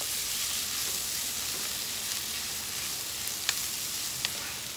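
Diced potatoes with canned tuna sizzling steadily in a frying pan as they are stirred with a wooden spoon, with two sharp taps a little past halfway.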